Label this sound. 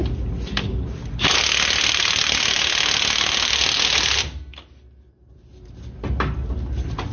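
impact wrench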